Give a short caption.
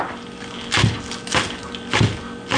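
A chef's knife chopping fresh dill and green onions on a plastic cutting board.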